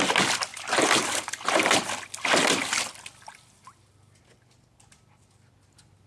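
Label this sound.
water splashing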